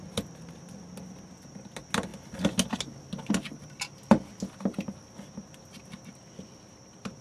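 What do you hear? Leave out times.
Tongue-and-groove pliers clicking and scraping on the metal of an RV city water inlet fitting as it is gripped and twisted.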